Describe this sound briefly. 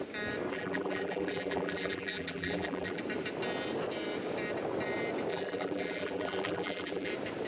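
Kobelco hydraulic excavator's diesel engine running under load as the machine swings and digs, with a high whine that pulses on and off over the engine noise.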